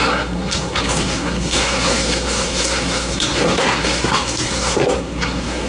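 A person eating instant noodles close to the microphone: scattered soft mouth clicks and chewing sounds, with two louder short mouth sounds about three and a half and four and a half seconds in.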